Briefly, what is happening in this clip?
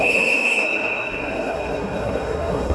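Two long, steady referee's whistle blasts.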